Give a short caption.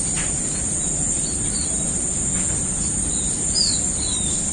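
Crickets trilling steadily at a high pitch over a low rumble of distant traffic.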